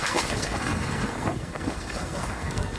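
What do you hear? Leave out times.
Steady wind on the microphone and sea water washing around a small fishing boat at sea.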